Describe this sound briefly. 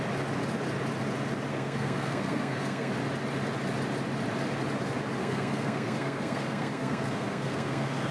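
Helicopter in steady flight, heard from inside the cabin: a loud, even engine and rotor drone with a constant low hum.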